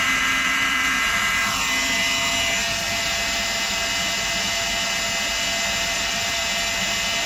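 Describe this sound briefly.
A Worx Sonicrafter oscillating multitool running under a vibration measurement, a steady high buzz whose pitch and loudness change several times.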